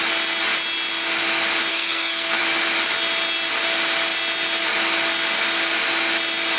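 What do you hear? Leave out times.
Festool router, mounted upside down, running at speed while its bit cuts a plywood disc: a steady whine over rough cutting noise.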